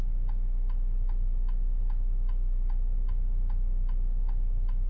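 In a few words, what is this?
turn signal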